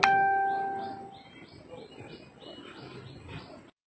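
A single bell-like ding sounds just after the start and fades over about a second, followed by a run of short, high bird chirps, about two or three a second.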